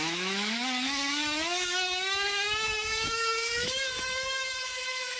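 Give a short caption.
A plastic bottle pressed against a bicycle's knobby rear tyre, buzzing as the tread strikes it. A few crackling clicks come first.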